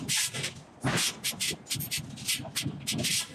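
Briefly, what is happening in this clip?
Hot iron block being squeezed under a hydraulic forging press, with rapid irregular crackling and popping as the scale breaks off, over a low machine rumble.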